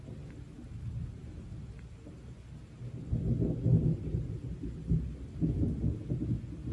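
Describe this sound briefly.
Steady rain with a long, deep roll of thunder.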